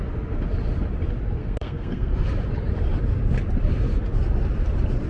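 Steady low rumble of outdoor city ambience, traffic and wind, with no distinct single event; it briefly drops out about one and a half seconds in.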